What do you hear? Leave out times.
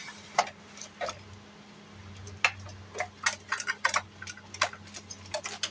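Irregular hard-plastic clicks and knocks from a Buzz Lightyear Power Blaster action figure and its blaster accessory being handled and its parts moved.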